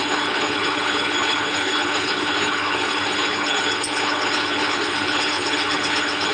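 Geared-head metal lathe starting up and running steadily at about 460 RPM, a constant hum and whine from the headstock gears and motor. From about three and a half seconds in, a fast even ticking joins it as the facing tool begins a light cut on the end of the PVC barrel, cutting only part of each turn.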